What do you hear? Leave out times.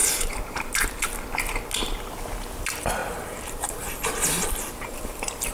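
A person chewing and eating close to the microphone.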